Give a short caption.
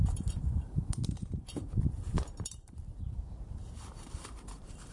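Clinks and light knocks of a metal pot lid being handled and set back onto a cooking pot.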